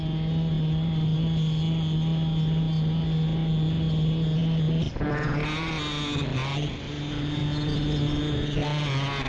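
A loud, steady pitched drone with overtones, held for about five seconds, then breaking and settling onto a second held note, with a brief pitch glide near the end.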